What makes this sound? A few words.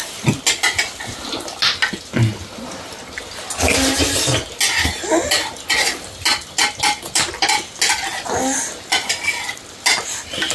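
dishes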